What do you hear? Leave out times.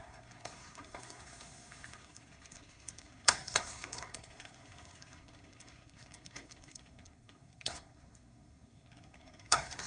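Kitchen cooking sounds around a metal pot of boiling water and mutton: scattered sharp clinks and knocks of the pot and utensils over a steady low hiss.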